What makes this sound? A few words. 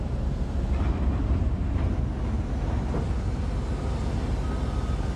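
wheel loader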